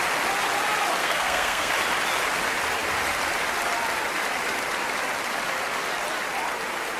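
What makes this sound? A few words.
applause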